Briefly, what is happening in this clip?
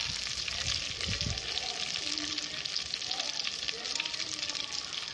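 Marinated chicken 65 pieces deep-frying in hot oil in a black pot: a steady crackling sizzle full of tiny pops. The chicken is nearly done, about to be lifted out of the oil.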